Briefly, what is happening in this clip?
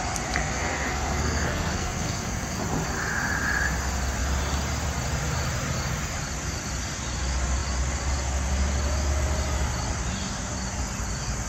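Late-summer evening chorus of crickets and other insects: a steady, evenly pulsing high-pitched chirring. A low rumble swells and fades underneath.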